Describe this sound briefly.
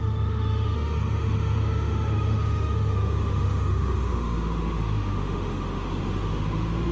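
Kubota M6040SU tractor's diesel engine running steadily under load while tilling and pushing mud in a flooded paddy field.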